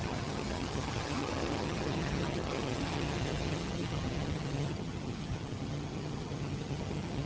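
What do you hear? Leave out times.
Rough sea surf.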